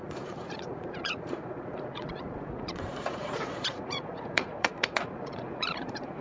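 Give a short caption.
Generac 25 kW standby generator being dragged across grass on PVC pipe rollers by a winch. Irregular clicks, squeaks and knocks from the rollers and the generator's base, over a steady hum.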